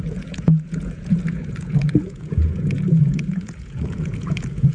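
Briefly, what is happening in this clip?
Underwater sound picked up by a camera held below the surface over a coral reef: a muffled low rumble of moving water that swells and dips irregularly, with faint scattered clicks.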